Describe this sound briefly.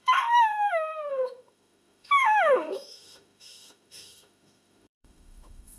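Samoyed puppy howling.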